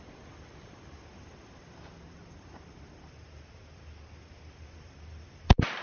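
A CVA Accura LR V2 inline muzzleloader fires a single shot about five and a half seconds in. Its sharp report trails off in echo over about a second. Before the shot there is only a faint, steady outdoor background hiss.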